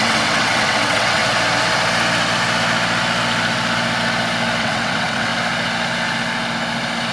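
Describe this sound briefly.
John Deere 6130R tractor's diesel engine running steadily while it pulls a four-furrow reversible plough through stubble.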